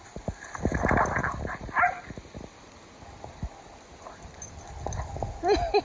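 Two dogs at play: a short, high dog vocal sound about two seconds in and a louder one near the end, with scuffling and rustling between them.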